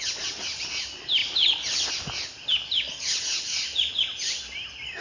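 A bird calling: short down-slurred chirps, mostly in pairs, repeating roughly every second and a bit, over a faint steady high hum.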